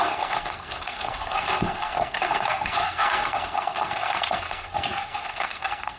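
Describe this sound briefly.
Hands rummaging and shuffling through a box of paper stickers: a steady rustle with many small clicks.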